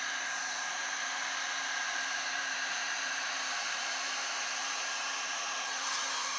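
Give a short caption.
Heat gun with a flat spreader nozzle blowing hot air across wet poured epoxy resin: a steady rush of air with a constant motor hum.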